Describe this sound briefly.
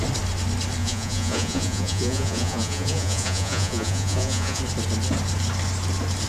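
Light rubbing and scraping on a laptop's heatsink-and-fan assembly as it is worked over with a small hand tool, over a steady low hum.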